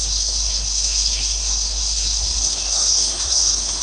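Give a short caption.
Cicadas calling in a continuous high shrill that pulses quickly and evenly.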